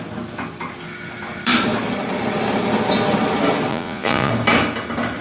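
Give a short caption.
Gas stove burner being lit with a handheld spark lighter: a sharp click.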